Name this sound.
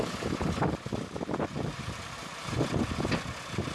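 diesel truck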